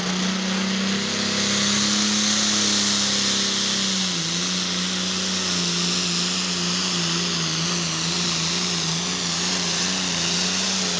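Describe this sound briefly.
Hot Farm class diesel pulling tractor at full throttle under load, pulling the sled.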